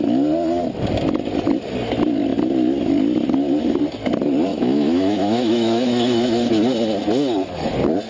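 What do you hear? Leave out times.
Beta 300 two-stroke enduro motorcycle engine revving hard up and down with the throttle.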